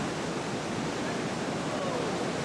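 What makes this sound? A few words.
ocean waves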